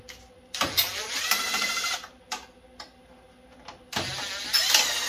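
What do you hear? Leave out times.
A sharp click.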